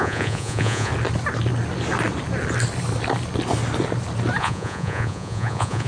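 Boxer mother licking her newborn puppy: an irregular run of short, wet licking and smacking clicks.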